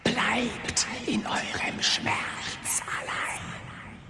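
A voice whispering spoken lines, its hissed s-sounds standing out sharply.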